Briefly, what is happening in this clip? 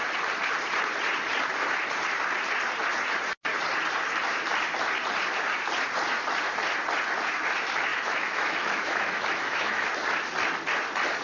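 Steady applause from a standing crowd of many people clapping.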